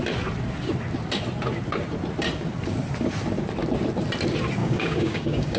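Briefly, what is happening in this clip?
Metal wok spatula scraping and knocking against a steel wok in irregular strokes as noodles, bean sprouts and eggs are stir-fried, over a steady hiss of sizzling.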